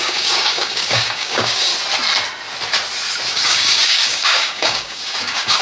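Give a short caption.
Crinkling and rustling of a rolled diamond painting canvas and its cover paper as hands unroll it and press it flat.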